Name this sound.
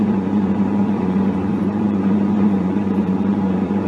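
washing machine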